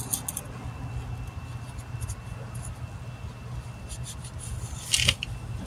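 A hand tool scraping and scoring into fresh mortar in short, irregular strokes, with the loudest scrape about four and a half seconds in.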